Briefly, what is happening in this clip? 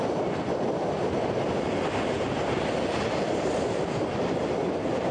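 Long freight train of double-stack container cars and autorack cars rolling past: a steady rumble of steel wheels on rail with the clickety-clack of the cars going over rail joints.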